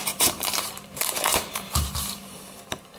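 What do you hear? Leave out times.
A World Cup sticker packet's wrapper is crinkled and torn open by hand in a few sharp rustling bursts.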